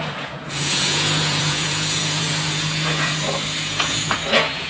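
A small motor runs with a steady whir and a low hum from about a second in, with a couple of sharp knocks near the end.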